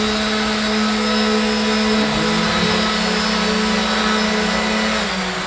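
A steady electric machine hum with a constant low drone and broad whirring noise, and a brief knock just after the start.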